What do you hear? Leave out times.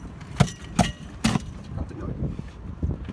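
Ice on a frozen cooling tower breaking.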